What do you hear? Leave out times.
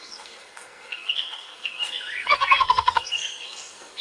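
Many birds chirping and calling at once, with quick overlapping chirps that rise and fall.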